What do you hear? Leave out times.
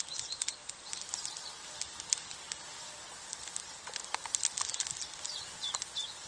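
Charcoal grill crackling, with sharp irregular pops from the coals beneath a grilling chicken. Faint short bird chirps sound in the background.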